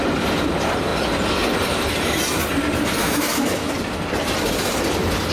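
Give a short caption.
Freight train of tank cars rolling past close by: steady rumble and clatter of steel wheels over the rail, with a thin, steady wheel squeal running through it.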